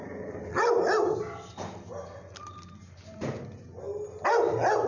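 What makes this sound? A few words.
dog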